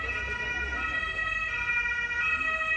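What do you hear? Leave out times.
German two-tone emergency siren (Martinshorn) of a Red Cross ambulance on an emergency run, switching back and forth between two pitches and growing somewhat louder.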